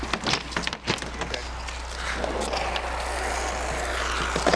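A BMX bike landing and rattling, heard as a quick run of sharp knocks and clatter in the first second and a half. Indistinct voices and a steady low camcorder hum follow.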